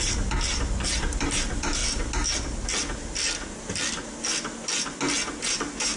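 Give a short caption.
A 17 mm ratchet wrench clicking as it backs out a rear brake caliper bolt.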